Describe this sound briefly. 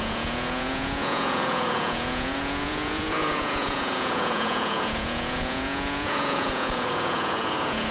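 Artus V12 model engine running.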